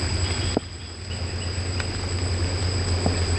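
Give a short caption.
Tropical forest insects at night: a steady high-pitched insect drone with rows of quick pulsed cricket-like chirps, over a low steady hum.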